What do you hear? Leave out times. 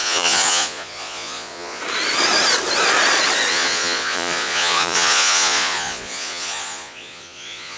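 Electric motors of radio-controlled trucks whining, rising and falling as they speed up and slow down on dirt. Later comes a steadier, wavering whine from scale crawler trucks, with a couple of sharp knocks.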